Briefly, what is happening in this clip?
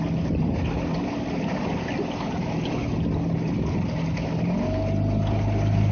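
Outboard motor of a rowing coach's launch running steadily at low speed, with wind and water noise.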